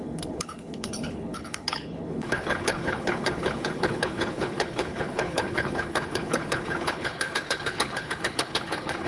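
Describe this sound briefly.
Hand hammer striking a red-hot padlock Damascus knife blade on a steel anvil.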